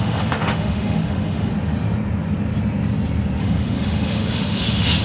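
CSX freight train cars, tank cars and flatcars, rolling past, heard from inside a car: a steady low rumble of wheels on rail, with sharp clacks about half a second in and again near the end.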